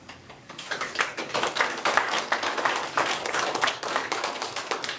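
A group of people clapping, starting about a second in and keeping up a dense patter of claps.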